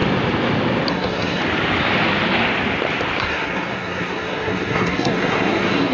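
Steady wash of sea waves with wind on the microphone, and a single sharp click about three seconds in.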